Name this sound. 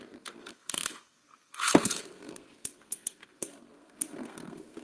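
beyblade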